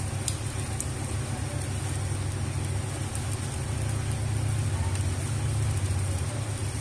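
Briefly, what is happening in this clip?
Rain falling on wet concrete, a steady hiss with a few sharp ticks, over a steady low rumble.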